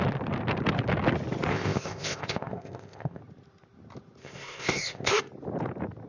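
Power drill driving screws through a SolaDeck combiner box into a standing seam metal roof panel. There is a run of about three seconds, a pause, then a short burst about four and a half seconds in.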